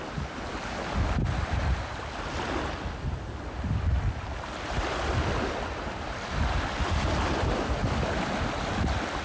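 Small waves lapping and washing up on a sandy beach, swelling and easing, with wind buffeting the microphone.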